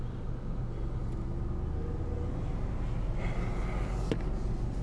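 Steady low rumble of a car's engine and road noise heard inside the moving car. A single sharp click comes about four seconds in.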